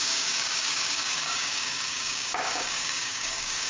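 Soy-based stir-fry sauce sizzling as it hits a hot wok of noodles and vegetables and is stirred in with a spatula, the sauce deglazing the pan. A single sharp click about two and a half seconds in.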